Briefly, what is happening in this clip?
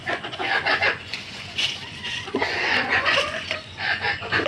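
Hens clucking in short, irregular calls.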